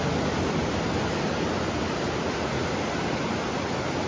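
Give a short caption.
Ocean surf breaking on the beach below, a steady even rush.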